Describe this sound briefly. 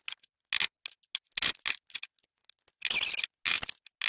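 Steel hammer striking a wood chisel, chopping waste out of a softwood block: many sharp knocks, sometimes single and sometimes in quick runs, with short pauses between.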